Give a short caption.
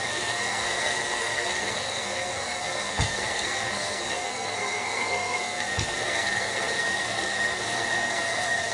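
KitchenAid Ultra Power stand mixer's motor whining as its wire whip beats banana bread batter.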